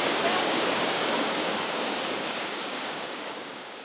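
Steady rush of a large waterfall at Niagara Falls, heard from close below the falling water. It fades out near the end.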